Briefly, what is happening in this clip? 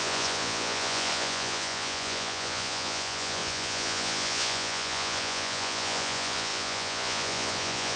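Sea waves washing against shoreline rocks.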